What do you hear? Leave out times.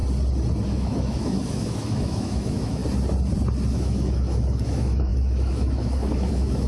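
Loud, steady rush from a Star Line hydro-jet ferry running at speed: its waterjet rooster tail and wake churning behind the boat, under a deep rumble and heavy wind buffeting on the microphone.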